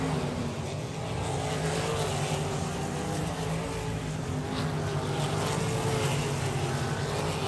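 Winged sprint cars' V8 engines running hard on a dirt oval, the engine note rising and falling as the cars go through the turns.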